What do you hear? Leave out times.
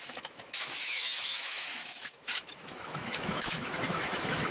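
An angle grinder cuts steel in a short burst.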